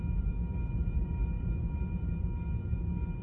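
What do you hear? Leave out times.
Steady low engine rumble with a few faint, constant whining tones above it.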